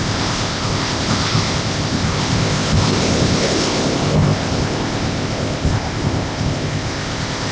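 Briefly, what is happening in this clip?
Sea surf breaking and washing over rocks.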